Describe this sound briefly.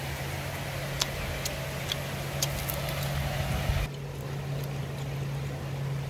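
Shallow river running over stones, an even rushing noise, with a steady low hum underneath and a few faint clicks.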